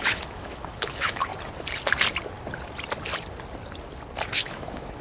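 Soviet-made 'Red Bogatyr' rubber boots stepping through wet leaves, mud and shallow water: uneven squelching, splashing footsteps.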